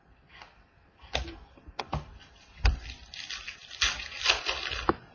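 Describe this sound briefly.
Trading cards being handled over a wooden table: scattered light taps and clicks.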